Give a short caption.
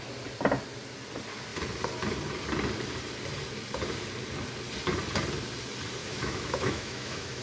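Ground chicken and diced carrots frying in a nonstick pan with a steady sizzle, while a spatula stirs and scrapes against the pan in irregular strokes.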